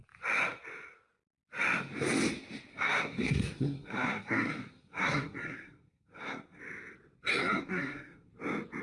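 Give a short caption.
A man's heavy, fast breathing close to the microphone.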